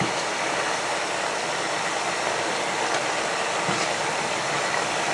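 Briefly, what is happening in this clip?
A steady, even hiss with no speech.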